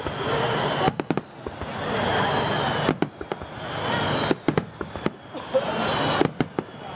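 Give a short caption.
Aerial firework shells bursting in quick succession, many sharp bangs close together with crackling between them.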